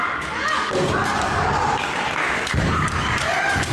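Women kendo fighters' high, drawn-out kiai shouts, with sharp clacks of bamboo shinai and a heavy stamping thud on the wooden floor about two-thirds of the way in.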